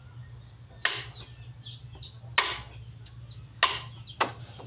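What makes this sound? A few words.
hammering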